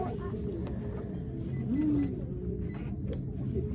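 A few brief, quiet voice sounds, one near the start and one about one and a half seconds in, over a steady low background hum.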